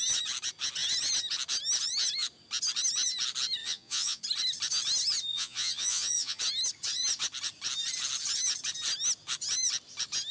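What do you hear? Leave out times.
Bird-lure recording of many small birds chirping and twittering at once, a dense, high, unbroken chatter.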